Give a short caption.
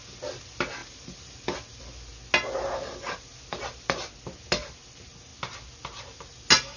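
Minced onions, celery and garlic frying in butter in a skillet, stirred with a wooden spoon.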